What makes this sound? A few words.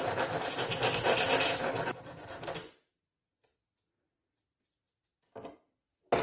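metal file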